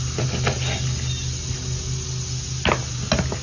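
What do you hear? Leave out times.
Serrated knife slicing through grilled steak on a wooden cutting board, the blade knocking against the board now and then in sharp, scattered taps. A steady low hum runs underneath.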